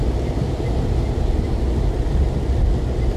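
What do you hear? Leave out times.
Steady low rumble and hiss of a car driving along a rain-soaked, flooded road, heard from inside the cabin, with a few brief thumps.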